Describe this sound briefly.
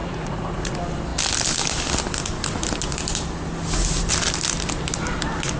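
Clear plastic packaging bag crinkling as it is handled, in irregular crackles with quieter gaps between.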